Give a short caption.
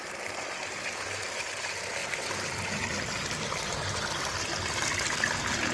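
Water from a homemade backyard water feature falling steadily from a spout and splashing into a small pond basin, its tone shifting slowly now and then.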